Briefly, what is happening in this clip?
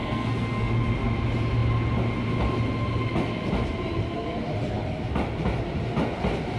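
Keihan 13000-series electric train pulling out of the station. A steady electrical hum gives way to a motor whine that rises in pitch as it accelerates past.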